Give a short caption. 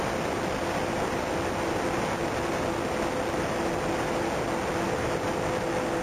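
The twin brushless electric motors and propellers of a Multiplex TwinStar II RC plane running steadily, recorded by a camera on board: two steady hums at slightly different pitches, one from each motor, under a loud rush of wind and airflow over the airframe.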